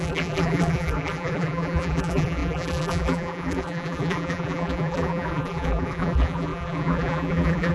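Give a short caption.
Currumbin Express tourist train running along its track: a steady rumble of running noise with frequent rattling clicks from the wheels and cars.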